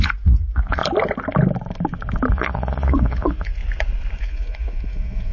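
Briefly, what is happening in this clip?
Water splashing and gurgling around a waterproof action camera as it goes from the surface to under water.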